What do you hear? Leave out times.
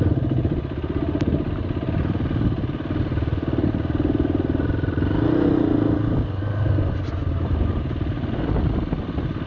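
Motorcycle engine running while the bike is ridden slowly, the revs rising and falling a little.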